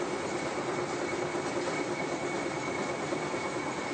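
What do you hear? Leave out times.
Large Fitchburg horizontal spline and pinion hobbing machine running, a steady mechanical noise with a constant high-pitched whine.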